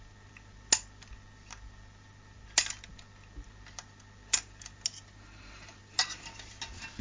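Sharp metallic clinks and taps, about five spread through, as tools meet the steel case, heatsinks and board of an opened ATX computer power supply during desoldering. A rustle of handling comes near the end as the unit is turned over, over a steady low hum.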